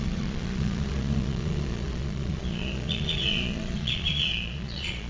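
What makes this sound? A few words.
rumble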